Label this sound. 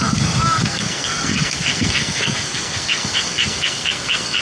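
animal call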